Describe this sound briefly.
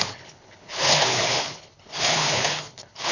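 Brother 950i knitting machine carriage slid back and forth across the needle bed, knitting one row per pass.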